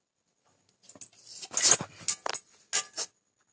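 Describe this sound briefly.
A cat pawing at a small ball inside a stainless steel bowl: irregular clinks and knocks of the ball and paw against the metal bowl, with quiet gaps between.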